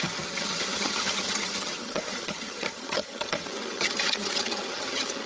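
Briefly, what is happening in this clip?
Honeybees buzzing steadily as a package of bees is emptied into a hive.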